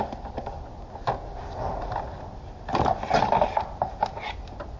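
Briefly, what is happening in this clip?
Hand tools and parts clicking and knocking as a mechanic works in a car's engine bay: scattered single sharp clicks and clunks.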